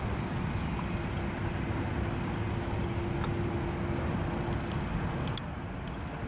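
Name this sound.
engine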